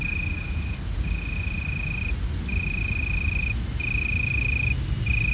Solesmeser Str., Bad Berka, Deutschland - Suburban Germany: Crickets of Summer Nights 2022-No.3
Documenting acoustic phenomena of summer nights in Germany in the year 2022.
*Binaural. Headphones recommended for spatial immersion.